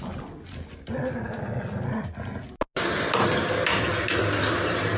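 Dogs growling as they fight over a stuffed toy. About three seconds in it cuts abruptly to a steady noise with a few sharp clicks.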